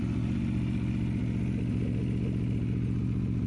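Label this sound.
motorcycle engine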